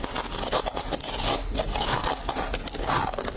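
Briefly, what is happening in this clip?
Freezer frost being chewed close to the microphone: a dense, unbroken run of crisp crunches and crackles.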